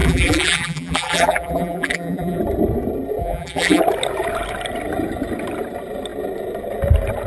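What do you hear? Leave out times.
Water sloshing and gurgling around an underwater camera close to the surface.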